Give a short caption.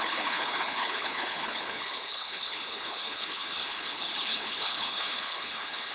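Freight train cars rolling over the rails, a steady rushing clatter with high wheel squeal and hiss, played back through a laptop's speaker with almost no bass.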